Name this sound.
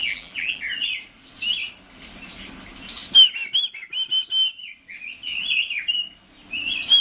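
songbird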